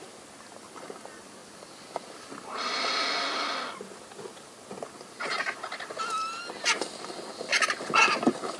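Vultures calling at a feeding crowd: one harsh, drawn-out call lasting about a second and a half from about two and a half seconds in, then a string of short, sharp calls in the second half.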